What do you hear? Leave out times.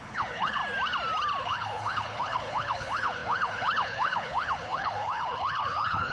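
Emergency vehicle siren sounding on the move.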